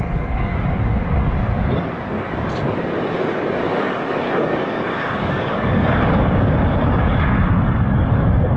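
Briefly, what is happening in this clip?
Jet engines of a Boeing 767 freighter spooling up to takeoff thrust during the takeoff roll.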